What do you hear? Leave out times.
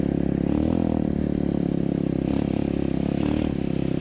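Pit bike's single-cylinder four-stroke engine running under way on a dirt track, a steady motorcycle engine note.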